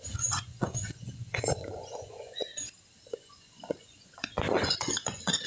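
Scattered light clicks, knocks and rustling of objects being handled close to the phone's microphone, with a denser run of clicks in the last couple of seconds.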